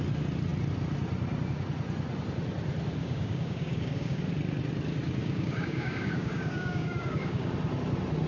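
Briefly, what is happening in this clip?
Motorcycle engine running steadily under way, a low hum heard from the bike itself.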